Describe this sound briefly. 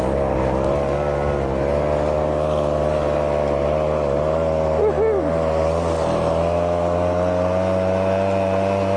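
Small engine of a motorized ski track drive running steadily under load, its pitch wavering slightly as the rider moves through snow.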